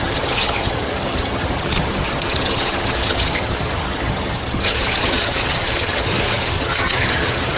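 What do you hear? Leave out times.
Dry clematis bark being rubbed, torn and crumpled by hand into tinder: a run of rustling, crackling and tearing with scattered sharp ticks.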